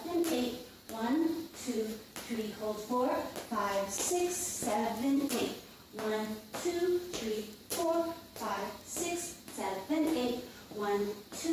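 A woman's voice counting the dance steps aloud in time, a syllable about every half second, with sharp taps of cowboy boots on a tile floor between the counts.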